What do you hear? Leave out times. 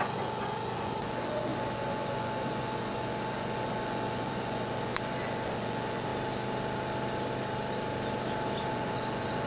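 A steady, high-pitched chorus of cicadas calling without a break.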